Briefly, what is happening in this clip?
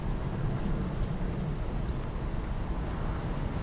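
A steady rushing noise like surf or wind.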